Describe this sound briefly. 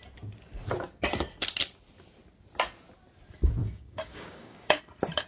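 Metal extension tubes and fittings of a vintage Nilfisk GA70 vacuum cleaner being handled and pushed together: irregular clinks, knocks and scrapes of metal on metal, with quiet gaps between.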